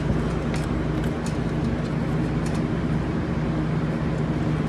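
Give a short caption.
A steady low hum with an even hiss from running bench equipment, with a few faint light clicks as a circuit board is handled.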